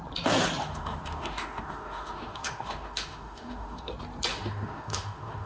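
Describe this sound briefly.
Close-miked chewing and wet mouth smacks of a person eating slimy okra and egusi soup by hand, with many small clicks.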